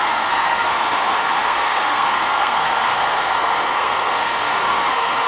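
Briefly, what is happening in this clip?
Trim router spindle of a Mostly Printed CNC machine running steadily at high speed with a high whine while its bit carves a design into foam board.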